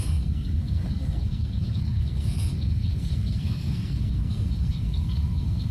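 Steady low outdoor rumble, with a small bird's rapid run of short high chirps, about four a second, starting about a second in.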